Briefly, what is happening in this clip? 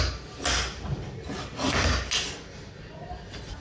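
Birch plywood pieces being set down and shifted on a work mat, giving several separate wooden knocks and clatters. It opens with a brief run of small clicks from a chisel paring the star-shaped cutouts.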